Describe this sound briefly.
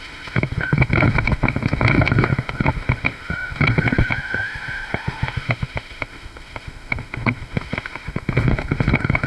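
Mountain bike rattling and clattering over rough forest singletrack, a dense run of knocks and jolts through the frame and handlebars. It comes in waves, loudest over the bumpier stretches.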